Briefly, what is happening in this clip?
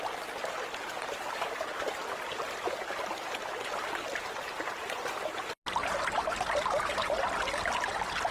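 Running water trickling and burbling like a small stream, steady throughout.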